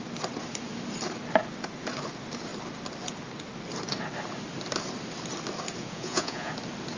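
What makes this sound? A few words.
knitting needles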